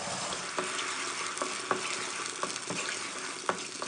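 Wooden spoon stirring sugar, water and oil in a nonstick kadai over heat, knocking lightly against the pan about nine times over a steady sizzling hiss as the sugar syrup starts to cook.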